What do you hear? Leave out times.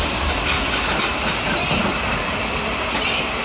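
Taiwan Railway blue ordinary-train coaches running, heard at the open gangway between two cars: a steady rumble of wheels and running gear with clatter from the steel gangway floor plates and a few louder knocks.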